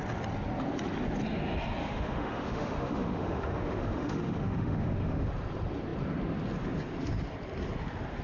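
Wind buffeting the microphone over the wash of choppy open water.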